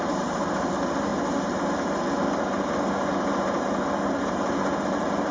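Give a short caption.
Einhell wood lathe running steadily at speed while sandpaper is held against the spinning beech workpiece.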